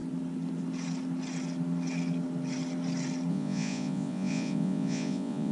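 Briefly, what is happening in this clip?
Small boat motor running steadily with an even hum, pushing the boat slowly along.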